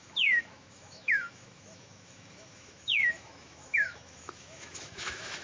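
A bird calling: four short, sharp whistles, each falling steeply in pitch, given in two pairs with the calls of each pair under a second apart. Faint rustling near the end.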